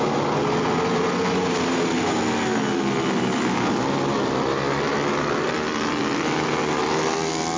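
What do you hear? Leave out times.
Several tuned 150cc four-stroke supermoto motorcycles racing, their engines revving up and down, overlapping with one another.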